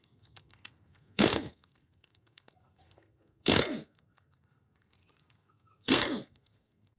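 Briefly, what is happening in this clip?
Scattered light metal clicks and knocks.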